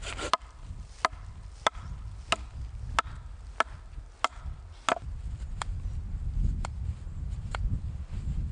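A small hand saw cutting through dry deadwood, each stroke giving a sharp woody click about every two-thirds of a second. About halfway through the strokes thin out to a few scattered cuts over a low rumble.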